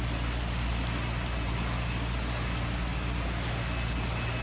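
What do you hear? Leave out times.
A sailing yacht's auxiliary engine running steadily as the boat motors along.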